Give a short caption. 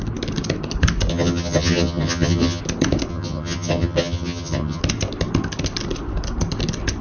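Typing on a physical keyboard attached to a tablet: a fast, steady run of key clicks, with a couple of brief pauses.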